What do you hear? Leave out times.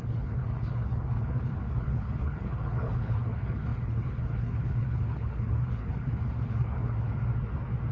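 Kintetsu 80000 series "Hinotori" limited express train running at speed, heard from inside the passenger cabin: a steady low rumble of wheels on rail.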